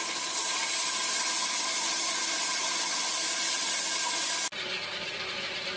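Table-top wet grinder running, its stone roller turning in the steel drum as soaked rice is poured in at the start: a steady wet whir. The level steps down abruptly about four and a half seconds in.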